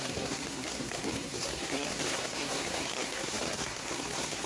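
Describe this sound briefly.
Heavy downpour of rain falling steadily and densely onto the street and paving.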